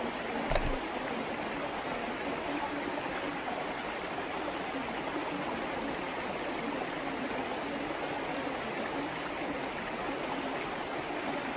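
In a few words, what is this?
river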